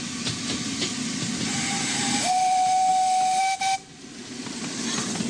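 Steam whistle of a 7¼-inch gauge miniature steam locomotive: one steady blast of about two seconds with a hiss of steam, cutting off sharply about three and a half seconds in. The locomotive and its carriages run past with a rumble and scattered clicks from the track.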